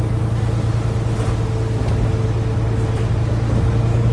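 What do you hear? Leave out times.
Interior sound of a Volvo B9TL double-decker bus on the move: its six-cylinder diesel engine drones steadily with road noise.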